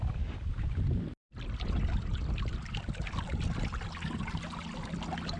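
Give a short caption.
Wind buffeting the microphone over splashing, lapping water, with scattered small knocks and splashes.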